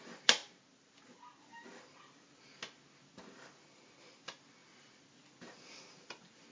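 Hair straightener and hairbrush being handled while straightening hair: one loud sharp click about half a second in, then a few lighter clicks spread through the rest, with faint rustling of hair between.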